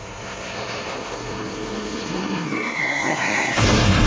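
A rushing noise builds steadily, with a short falling whistle near the end of the build. Then a sudden loud explosion blast hits about a second before the end.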